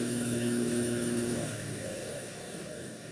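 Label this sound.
truck engine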